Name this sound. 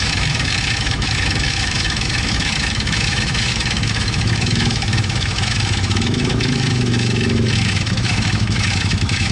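truck engine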